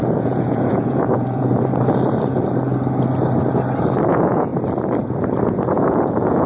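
Wind buffeting the microphone over choppy water, with a steady low engine hum that stops about halfway through.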